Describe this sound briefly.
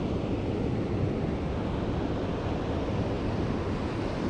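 Rocky mountain stream rushing over boulders in small cascades: a steady, even rush of white water close by.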